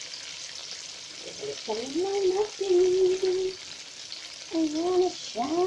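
Chicken wings deep-frying in a pan of oil, sizzling steadily. From about one and a half seconds in, a voice hums three drawn-out notes over the sizzle, sliding up into each note and holding it.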